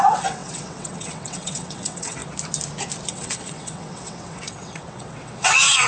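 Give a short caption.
Recorded cat meows played from the Cat Lingo app through a phone's speaker.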